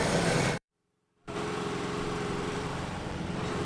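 A dense rush of street noise cuts off abruptly just under a second in. After a short silence, a small petrol engine, such as that of street-works equipment, runs steadily with a low, even hum.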